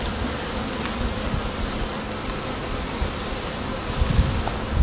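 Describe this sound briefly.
Honeybees buzzing in a steady hum around an opened hive.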